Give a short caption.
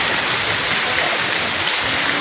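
Steady drizzle falling on a small river and the plants along its bank.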